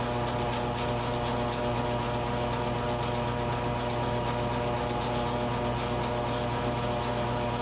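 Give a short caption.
A steady mechanical drone: a constant hum of several held tones over an even hiss, with no change in level or pitch.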